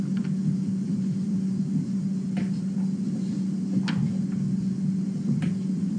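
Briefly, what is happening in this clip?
A steady low hum from a machine in the room, with scattered small clicks and paper rustles.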